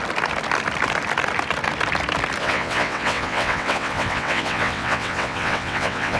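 Large crowd applauding: a steady patter of many hands clapping.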